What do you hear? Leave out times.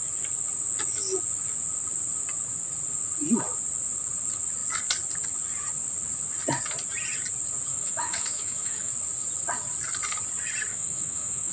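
Steady high-pitched insect drone.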